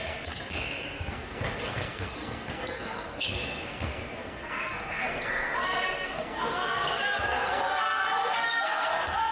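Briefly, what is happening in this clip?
A handball bouncing on a wooden sports-hall floor among players' shouts and calls, echoing in a large hall.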